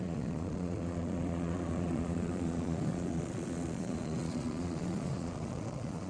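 Small-engine vehicles running, a steady loud engine drone mixed with noise.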